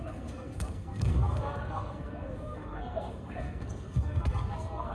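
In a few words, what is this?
dodgeball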